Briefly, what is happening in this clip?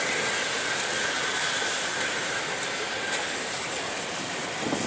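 Steam train hauled by LMS Princess Royal class Pacific 6201 Princess Elizabeth rolling slowly past, with a steady rumble of wheels on rail and some irregular clatter.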